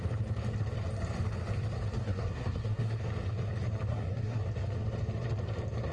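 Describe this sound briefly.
A loud, steady, engine-like rumble from the projection show's sound system.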